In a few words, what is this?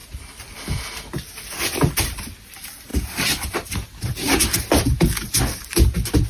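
dog paws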